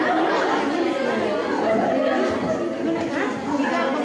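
Many students chattering at once: overlapping voices with no single word clear.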